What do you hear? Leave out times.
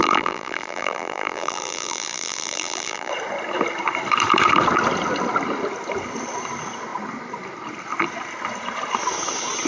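Scuba divers breathing through their regulators underwater: a thin hiss with each inhalation and bursts of bubbles with each exhalation, in a slow breathing rhythm.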